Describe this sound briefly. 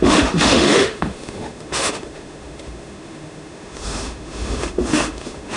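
Sabatier serrated bread knife sawing through a sourdough loaf on a wooden cutting board.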